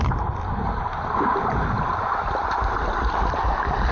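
Muffled underwater sound of a swimming pool, picked up by a Sony TX-30 compact camera held under water: a steady low rumble and churning water with the high sounds cut off, beginning abruptly as the microphone goes under.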